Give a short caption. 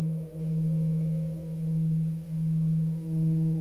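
A 36-inch cosmo gong sounding a low sustained hum with several higher overtones.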